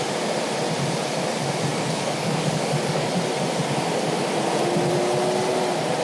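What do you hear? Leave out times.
Steady wind rushing over the microphone, with tyre and road rumble, from a fast downhill ride at around 26 mph.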